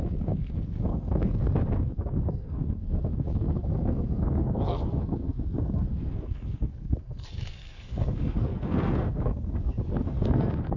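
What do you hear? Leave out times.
Strong wind buffeting the microphone.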